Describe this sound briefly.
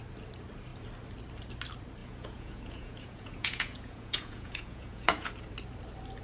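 Close-miked eating of crab legs.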